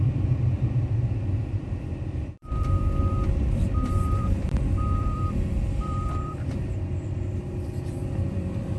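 Diesel engine of an excavator running with a steady low rumble. The sound drops out for an instant about two and a half seconds in. After that a heavy machine's backup alarm beeps four times, about once a second.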